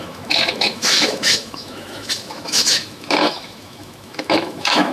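Irregular clicks and short rattles of bolts being undone and plastic parts being handled on a Honda CRF250L's rear tail section, with one sharper knock near the middle.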